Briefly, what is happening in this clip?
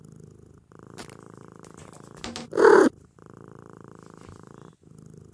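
Cat purring steadily in even, repeating breaths with short gaps between them.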